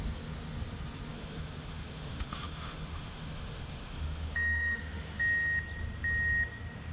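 A vehicle's backup alarm beeping three times, evenly spaced under a second apart, over a steady low rumble.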